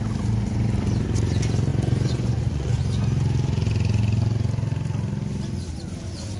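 A motor vehicle's engine running with a steady low hum, which fades away about five and a half seconds in.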